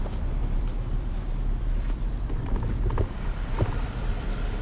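Steady low rumble of wind and road noise from an Apollo Explore electric scooter riding over pavement, picked up by a handlebar-mounted GoPro, with a couple of faint knocks about two and a half and three and a half seconds in.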